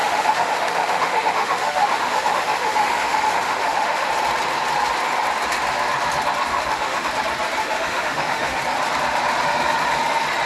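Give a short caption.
Broadway Limited HO-scale model train running along the layout track.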